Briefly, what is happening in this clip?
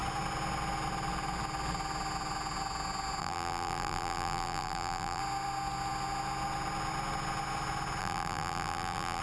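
Align T-Rex 550E electric RC helicopter heard from its onboard camera in flight: a steady high whine from the motor and drive gears over a lower hum.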